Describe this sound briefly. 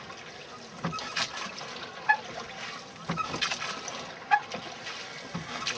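Wooden rowing boat being rowed with oars.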